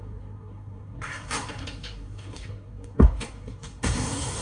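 A few light clicks and one sharp knock, then about four seconds in a tilt-head stand mixer's electric motor switches on and runs steadily, beating egg into cake batter.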